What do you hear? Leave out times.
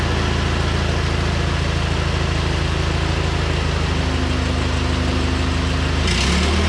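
Hyster 30 forklift's engine idling steadily.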